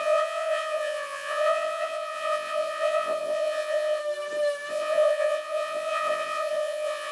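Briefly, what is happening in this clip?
Corded Chicago Electric (Harbor Freight) random-orbital DA sander with 80-grit paper running on a steel car door, stripping paint down to bare metal.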